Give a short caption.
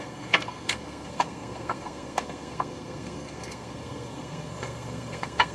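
Scattered clicks and knocks of hand work on a residential gas meter's index head as it is swapped.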